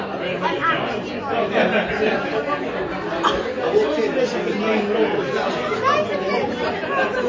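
Overlapping chatter and excited exclamations of several people reacting to a magic trick, over the hum of talk in a large room.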